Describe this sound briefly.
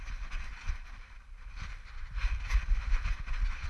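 Wind buffeting and rustling on a camera strapped to a running dog's back, with a heavy rumble and a hissy rustle.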